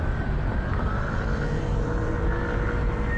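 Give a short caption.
City street traffic noise at an intersection: a steady low rumble of engines and road noise.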